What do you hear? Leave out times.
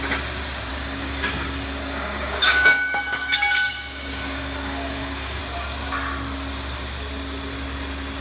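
Hypertherm Powermax 85 plasma torch cutting a slot in steel tube, with a steady hiss.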